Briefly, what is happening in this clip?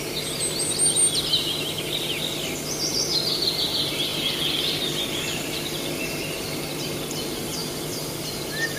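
Songbirds singing in bursts of quick, high chirps and trills that come and go in several phrases, faint, over a steady low background hum.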